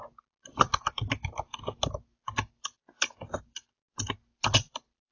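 Typing on a computer keyboard: a quick, irregular run of key clicks, with a short pause about two-thirds of the way through.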